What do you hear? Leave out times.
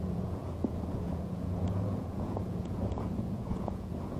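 Footsteps of someone climbing a stairwell, with many small scattered knocks and rustles over a steady low rumble.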